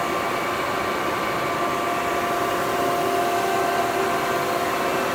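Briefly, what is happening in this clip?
1970 Webster & Bennett 48-inch vertical turret lathe running, its table turning, with a steady mechanical hum and several gear whines that shift in pitch now and then.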